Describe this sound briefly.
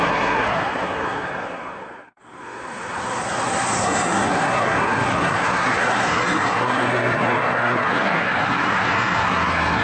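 Jet airliners on final approach passing low overhead, mainly a four-engined Boeing 747-400.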